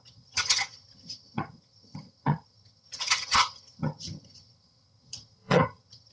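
Tarot cards being shuffled by hand: a string of short, uneven rustles and flicks as the deck is split and worked. It is broken by one sharp knock a little under six seconds in, the loudest sound.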